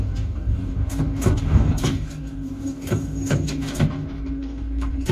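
AKN VTA diesel railcar (built 1993) standing with a steady engine hum while its passenger doors close, giving a series of clunks and knocks, with a short high beep about two and a half seconds in.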